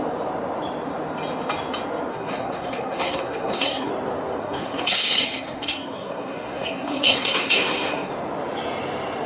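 Metal scraping and clinking as the cylinder head of a two-stage air compressor pump is worked up off its studs and lifted clear of the cylinder. The loudest scrapes come about halfway through, and a run of small sharp clicks follows near the end, over a steady background hum.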